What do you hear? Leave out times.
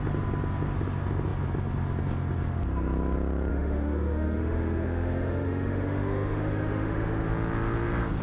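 Royal Enfield Continental GT 650's parallel-twin engine through a Red Rooster aftermarket exhaust, accelerating hard up through the gears. The pitch climbs.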